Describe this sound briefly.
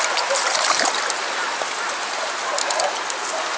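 Shallow rocky stream running, a steady rush of water over stones, with a few light clicks and knocks.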